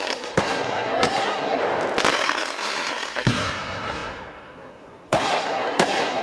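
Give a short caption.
Consumer artillery shells from a TRIAD (BIG) kit bursting overhead one after another.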